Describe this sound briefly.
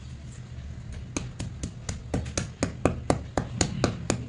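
A heavy round stone pounding a pile of white slate pencils, each blow a sharp crack as the chalky sticks snap and crunch.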